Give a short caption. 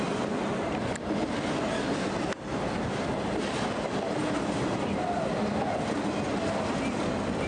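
A CSX GE ET44AH locomotive's air horn sounds three blasts.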